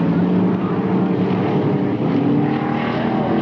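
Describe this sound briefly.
Several dirt-track stock car engines running flat out around the oval, overlapping, their pitch rising and falling as the cars accelerate and back off through the turns.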